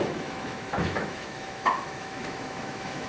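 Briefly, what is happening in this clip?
Steam locomotive turning on a depot turntable.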